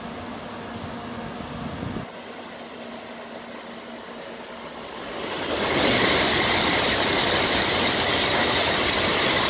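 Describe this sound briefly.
N700-series Shinkansen trains.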